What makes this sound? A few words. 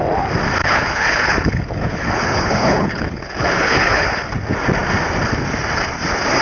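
skiing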